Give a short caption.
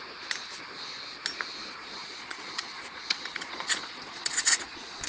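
Fire-heated stones clacking and knocking against each other as they are dropped and pushed into a small earth pit with a long-handled tool: a scatter of irregular sharp knocks.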